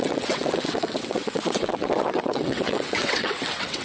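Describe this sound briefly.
Wind buffeting the microphone on a small open boat at sea, a steady, ragged noise over the wash of the water.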